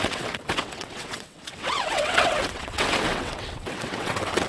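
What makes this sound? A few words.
tent fabric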